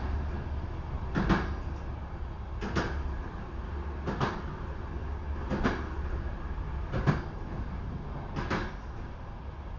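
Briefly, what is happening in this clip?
Passenger train heard from its rear door.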